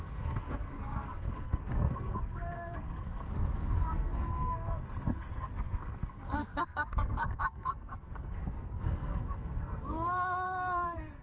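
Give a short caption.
Horses wading chest-deep through shallow sea water, a steady rush and splash of water churned by their legs, with wind buffeting the microphone.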